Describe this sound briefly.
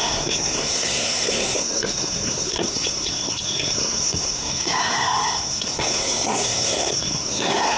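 Steady high-pitched insect chorus, crickets or cicadas, with many scattered light clicks and knocks and a few short calls.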